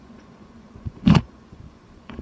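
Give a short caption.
Handling noise on a body-worn or mounted action camera.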